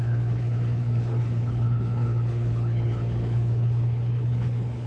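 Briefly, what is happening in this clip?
Motorboat engine running with a steady low hum, water and wind rushing past.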